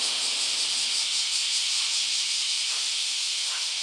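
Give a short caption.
Loud, steady chorus of summer cicadas, a high shrill buzz with a fast flutter.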